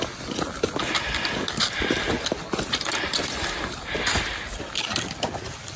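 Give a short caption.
Hikers' footsteps crunching on snow-covered steps, with irregular clicks and knocks throughout.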